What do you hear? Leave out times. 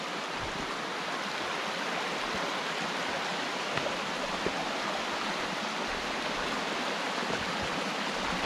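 Mountain meltwater rushing steadily, getting gradually louder.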